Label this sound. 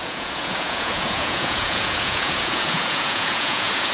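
river rapids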